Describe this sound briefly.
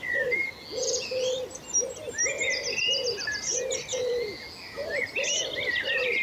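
Several songbirds singing at once, a mix of high chirps, whistled phrases and fast trills.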